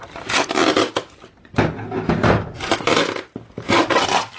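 Clear plastic wrap and tape on a cardboard parcel crinkling and rustling in four or five short bursts as it is cut with scissors and the box is turned over in the hands.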